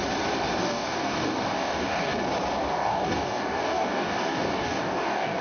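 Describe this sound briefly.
Inside a moving passenger train carriage: the steady rumble and clatter of the wheels on the rails.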